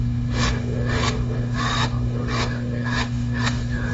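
Palette knife dragging white chalk paint across a canvas: faint scraping rubs in short repeated strokes, about one and a half a second.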